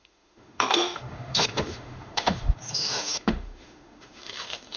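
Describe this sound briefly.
Kitchen prep sounds: a whole garlic bulb being broken apart by hand, its papery skin crackling.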